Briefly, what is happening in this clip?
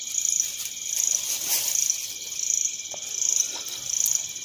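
Chorus of night insects such as crickets.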